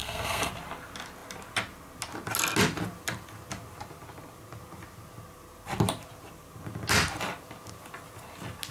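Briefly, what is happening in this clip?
K'nex plastic rods and connectors being snapped together by hand.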